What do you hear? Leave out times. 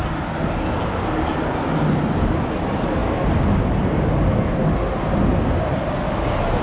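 Steady roadway and traffic noise with a deep rumble.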